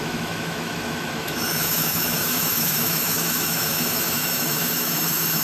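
A 2000-watt air-cooled handheld laser welder hums steadily. Nearly one and a half seconds in, the laser fires on 18-gauge stainless steel with wire feed, and a steady bright hiss sets in and holds as the bead runs along the outside corner.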